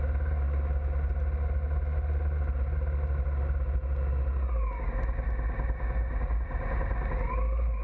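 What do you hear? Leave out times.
Honda ST1100 Pan European touring motorcycle's V4 engine running steadily under way, with road noise.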